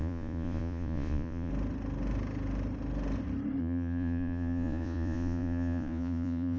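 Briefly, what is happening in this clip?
A bus's diesel engine heard from inside the cabin, first idling roughly with a rattly low rumble.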